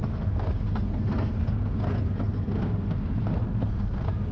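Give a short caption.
A 2-6-2 narrow-gauge steam tank locomotive running along the line, heard from its cab: a steady, loud rumble with many small knocks and clatters throughout.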